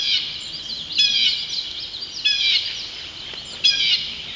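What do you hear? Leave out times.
Several songbirds singing over one another in a riverside wood: short repeated high phrases, many made of quick downward-sliding notes, following one after another with hardly a pause.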